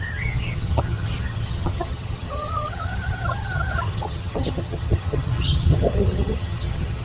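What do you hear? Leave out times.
Chickens clucking softly and intermittently.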